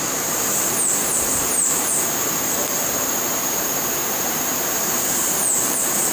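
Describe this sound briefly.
Tropical forest ambience: a steady, very high insect-like drone.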